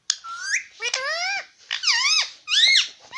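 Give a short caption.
Indian ringneck parakeet vocalizing in short, high, rising-and-falling syllables, in three bursts with pauses between, mimicking talk.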